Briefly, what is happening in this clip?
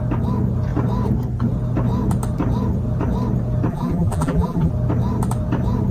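Epson EcoTank ET-2720 inkjet printer running a print job, faint.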